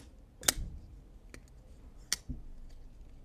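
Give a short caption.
XTOUC DT105 folding pocket knife being flipped open and closed several times. Each swing gives a short, sharp metallic click as the blade snaps into lock or shuts, about eight clicks in all. The detent could be a little snappier but is really not bad.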